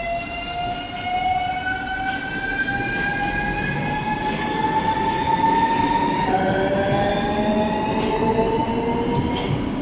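Lastochka (Siemens Desiro) electric train's traction drive whining as it accelerates away from the platform, the pitch rising slowly and steadily. A second, lower whine joins about six and a half seconds in, over a low rumble of the train.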